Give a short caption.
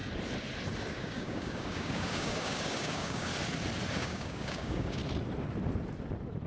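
Old GMC tow truck's engine running and revving as it drives through mud, with wind noise on the microphone.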